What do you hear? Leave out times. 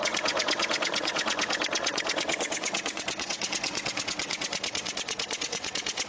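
Acrylic single-cylinder compressed-air engine running fast, its rapid exhaust pulses making a dense, even chatter.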